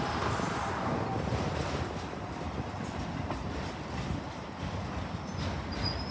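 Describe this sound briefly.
Freight train of autorack cars rolling past on the rails and away, its wheel and rail noise fading steadily as the last car recedes.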